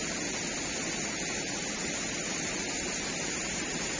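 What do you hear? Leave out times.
Fast mountain river rushing over rocks, a steady, unbroken white-water noise.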